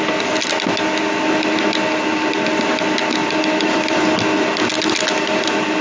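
Cardboard model-kit box being handled as its lid is worked open: scattered sharp clicks and light scrapes, with a cluster about a second in and another near the five-second mark. A steady faint hum runs underneath.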